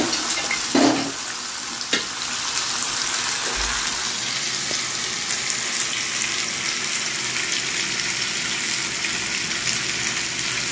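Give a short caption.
Sliced onions and tomatoes sizzling in hot oil in a frying pan, a steady frying hiss.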